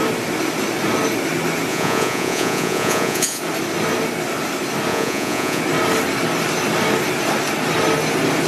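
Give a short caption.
Heavy belt-driven lathe and workshop machinery running with a steady mechanical noise, with a few sharp metallic knocks as a large crankshaft is set up on it.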